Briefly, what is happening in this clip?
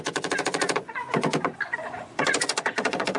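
Hammer knocking on wooden window slats, in fast runs of taps with a few single sharp blows between. Birds chirp faintly in the background.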